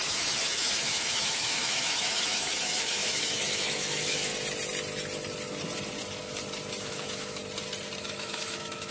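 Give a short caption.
Plastic optical colour sorter running: a loud, steady hiss of compressed air with plastic flakes rattling down its chutes.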